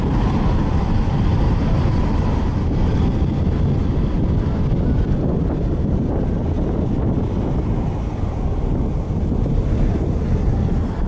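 Steady road and wind noise inside a car's cabin while it drives at motorway speed, a low, even rumble with no change.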